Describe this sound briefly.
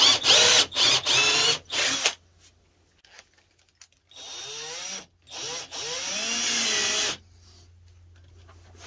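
Cordless drill boring into the edge of a wooden guitar body, run in many short trigger bursts whose pitch rises and falls as the motor speeds up and slows.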